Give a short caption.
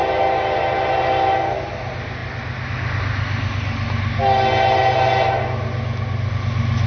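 Horn of a CSX GE ES44AH locomotive sounding the grade-crossing signal, two long blasts, a short one and a long one, after the tail of an earlier blast. It leads a loaded coal train. The low rumble of the train's diesel locomotives grows louder as it approaches.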